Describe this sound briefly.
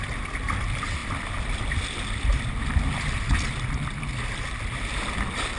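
Water rushing and splashing past a kiteboard planing across lake chop, with wind rumbling on a helmet-mounted GoPro, and occasional louder splashes of spray.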